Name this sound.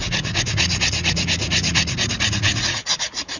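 metal file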